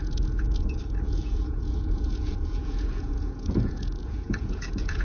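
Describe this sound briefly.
Car rolling slowly along a rough, unpaved alley, heard from inside the cabin: a steady low rumble with constant light jingling and rattling clicks from small loose objects shaken by the bumps.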